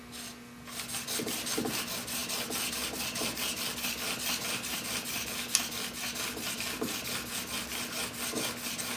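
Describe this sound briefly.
Steel chisel bevel, held in a honing jig, rubbed back and forth on a DMT extra-fine diamond plate.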